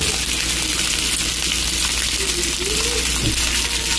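Spice-coated red snapper pieces shallow-frying in hot oil, with a steady sizzle full of small crackles and pops that starts abruptly just after the opening.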